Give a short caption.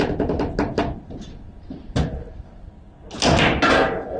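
Foosball ball in play, clacking and knocking off the plastic men, steel rods and table walls in irregular sharp hits.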